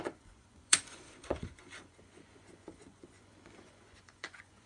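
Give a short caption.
Scattered clicks and knocks as a screwdriver and hands work at the plastic casing of an Electrolux 502 vacuum cleaner.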